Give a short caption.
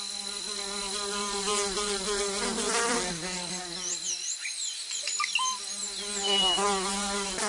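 A fly buzzing in flight, its wingbeat hum rising and falling in pitch and loudness as it passes close. There are two passes.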